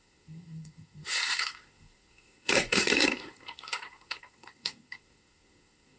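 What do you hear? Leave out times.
Stiff brown paper rustling and crackling as it is handled and smoothed over a paper sewing pattern.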